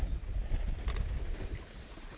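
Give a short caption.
Wind buffeting the microphone and tyres rumbling over a dirt trail as a mountain bike descends at speed, a loud, rough, steady roar.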